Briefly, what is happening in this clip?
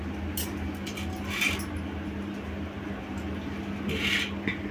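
Light household handling noises.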